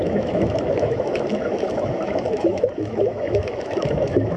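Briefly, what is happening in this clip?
Underwater ambience over a coral reef: a steady muffled water noise with scattered faint clicks and a few stronger low bubbling rumbles.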